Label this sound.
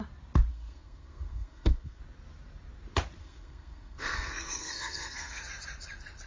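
knocks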